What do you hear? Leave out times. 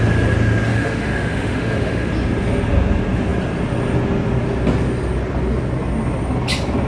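Steady low engine rumble from a vehicle.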